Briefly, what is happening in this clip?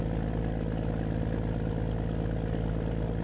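Fishing boat's engine running steadily, a loud low drone heard from on deck.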